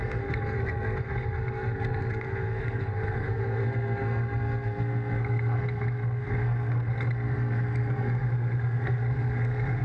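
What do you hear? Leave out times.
Polaris RZR side-by-side's engine running at speed, heard from inside the open cab.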